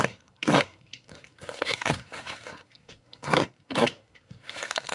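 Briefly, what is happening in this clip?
Box cutter slicing into a plastic-wrapped parcel and the plastic wrapping being pulled open, in irregular bursts of crinkling and crackling.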